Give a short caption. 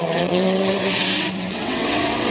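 Two drift cars in a tandem run.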